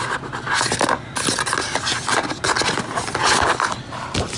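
Cardboard packaging of an Apple TV box being handled by hand: a run of irregular scrapes, rustles and taps, the sharpest about three quarters of the way through.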